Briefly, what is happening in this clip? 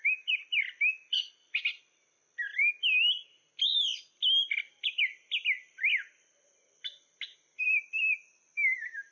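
Black-throated laughingthrush (poksay mandarin) singing: long runs of quick, clear whistled notes that swoop up and down, broken by brief pauses between phrases.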